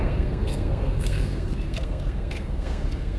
金山區漁會, New Taipei City - Bird sounds with workers
Bird sounds with workers, Fishermen resting place
Sony PCM D50+ Soundman OKM II